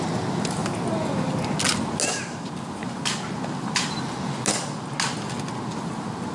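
A series of sharp clicks at irregular intervals, about seven in all, two of them much louder than the rest, over a low steady background.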